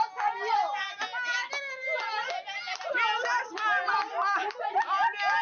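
Several women's excited voices calling out over one another, with scattered hand claps.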